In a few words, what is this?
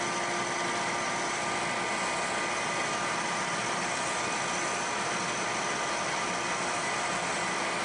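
milling machine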